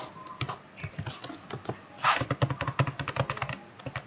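Typing on a computer keyboard: a run of quick key clicks, sparse at first and coming in a dense burst about halfway through.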